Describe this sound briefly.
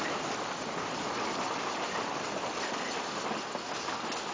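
Heritage train carriages running along the line, heard from a carriage window.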